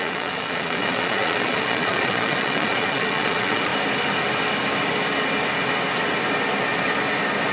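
Milling machine running steadily, its spindle turning an end mill as it is fed down into the bore of a differential input flange, with a steady mechanical whine and cutting noise.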